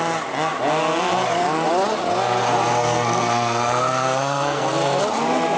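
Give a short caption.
Several radio-controlled model racing cars lapping together, their small engines revving up and down so the pitch rises and falls constantly as they accelerate and brake around the cones.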